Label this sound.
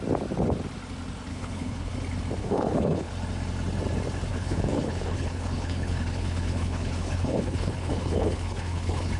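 car engine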